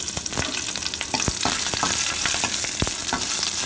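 Green chillies sizzling in hot oil in a stainless steel pan as they are stirred, with crackling throughout and a few sharp clicks against the pan, the loudest about a second and a half and three seconds in.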